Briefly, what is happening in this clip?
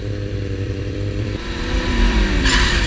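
Sportbike engine running steadily.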